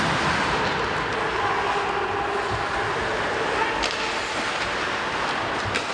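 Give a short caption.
Live ice hockey play: sharp clacks and knocks of sticks on the puck and of the puck against the boards, scattered irregularly.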